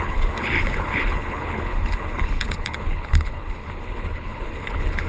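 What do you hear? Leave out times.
Wind rumbling on a helmet camera's microphone during a mountain-bike descent, with tyres running over dirt and gravel and the bike rattling and knocking over bumps.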